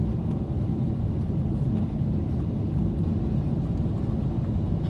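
Steady low rumble of a jet airliner's engines and rushing air, heard from inside the cabin during the climb after takeoff.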